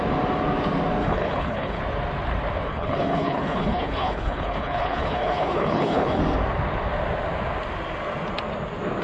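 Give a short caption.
Zero 11X electric scooter's dual hub motors whining as it rides, over wind and tyre noise.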